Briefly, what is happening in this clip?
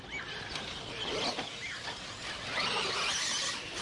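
Radio-controlled monster trucks racing on a dirt track, their motors whining and tyres churning dirt.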